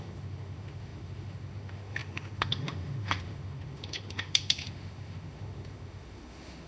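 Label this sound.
wrench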